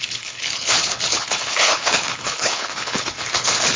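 Thin plastic bag crinkling and rustling as a fabric carry pouch is taken out of it, with a sharper crackle about a second in.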